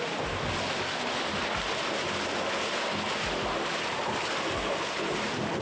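Close, loud rush of a small waterfall splashing onto rock, with low thuds of footsteps in the water about every half second to second.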